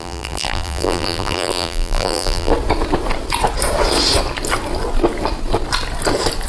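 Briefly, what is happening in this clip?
Close-miked mouth sounds of a person biting into and chewing food, a continuous run of short clicks and smacks.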